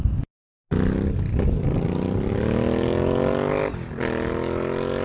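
A motorcycle engine accelerating, its pitch climbing, dipping once about three and a half seconds in and then climbing again. Before it, wind buffets the microphone and cuts off abruptly in an edit.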